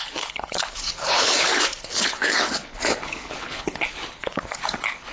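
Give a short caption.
Close-miked biting and chewing of a block of ice frozen in the shape of a water bottle.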